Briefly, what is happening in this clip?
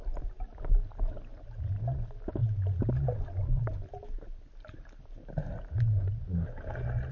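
Underwater sound through a camera's waterproof housing: low, uneven rumbling and surging of water as a spearfisher swims, with scattered sharp clicks.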